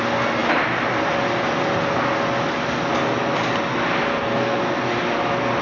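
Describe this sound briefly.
Industrial machinery running steadily.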